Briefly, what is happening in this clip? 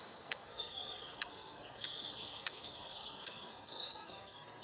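Birds singing in bouts of rapid, high trills.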